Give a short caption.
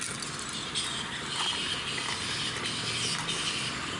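Green chillies being handled by hand.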